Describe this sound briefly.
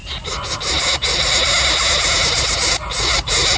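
Coucal (burung bubut) giving a harsh, hissing rasp, chopped by many brief breaks.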